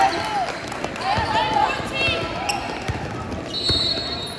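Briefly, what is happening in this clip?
A basketball bouncing on a wooden court floor during play, under voices of players and spectators calling out, in a large echoing hall.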